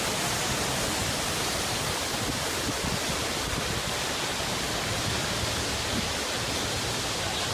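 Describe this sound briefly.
Fountain jets splashing into a large pool, a steady even rush of water.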